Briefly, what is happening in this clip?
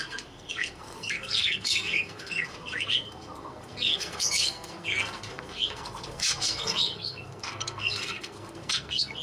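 Pet budgerigars chirping and chattering with quick high calls, mixed with short bursts of wing flapping.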